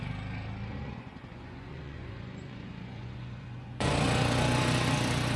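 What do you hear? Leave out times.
Vintage 1967 Ski-Doo Olympic snowmobile's small single-cylinder two-stroke engine running, rising and falling in revs as the sled is ridden.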